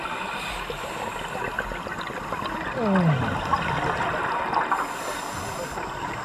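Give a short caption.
Underwater sound of scuba divers breathing through regulators: a steady crackle of exhaled bubbles gurgling.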